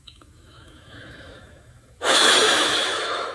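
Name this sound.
sigh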